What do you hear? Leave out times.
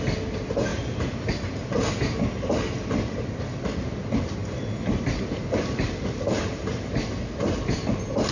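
Passenger train running slowly.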